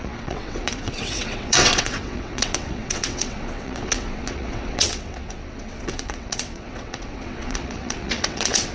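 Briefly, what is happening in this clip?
Poblano pepper skins crackling irregularly as they blister and char over an open gas burner flame.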